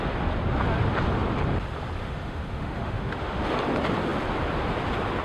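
Surf washing in and out at the water's edge, with wind rumbling on the microphone.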